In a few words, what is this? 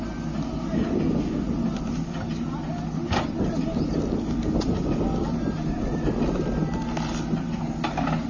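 backhoe loader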